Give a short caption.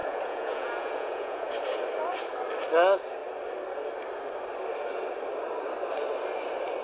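Indistinct crowd chatter, steady throughout.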